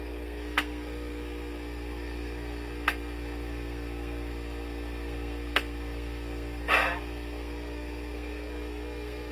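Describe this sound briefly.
Steady low hum of the shaker vibrating the silicone oil bath.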